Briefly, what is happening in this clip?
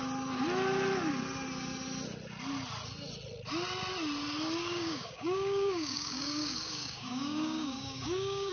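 Electric gear motors of a Huina 1593 RC excavator whining in short bursts, each rising in pitch as a motor spins up and falling as it stops, while the arm, bucket and tracks move, with bursts of high gritty noise in between.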